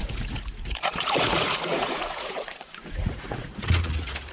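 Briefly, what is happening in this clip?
Seawater sloshing and splashing against a fishing boat's hull as an octopus clinging to the line is worked at the waterline.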